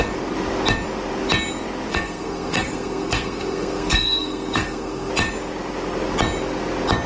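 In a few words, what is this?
hammer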